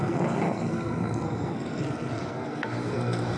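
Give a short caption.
Water squirted in a thin stream from a bottle into the cells of a motorcycle battery, a soft trickle and hiss.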